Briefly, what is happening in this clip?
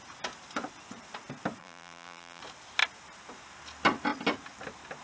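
Ratchet of a torque wrench clicking on a VW Golf mk2's crankshaft pulley bolt as it is tightened toward 200 Nm: scattered irregular clicks.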